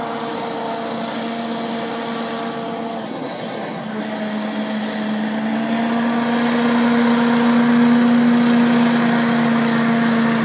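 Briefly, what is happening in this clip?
Small recreational hovercraft's engine and thrust fan running at speed, a steady hum whose pitch wavers a little.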